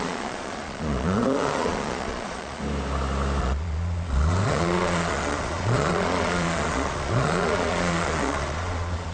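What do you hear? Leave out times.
Mercedes-AMG C43's twin-turbo V6 through an Fi Exhaust downpipe and valvetronic cat-back exhaust.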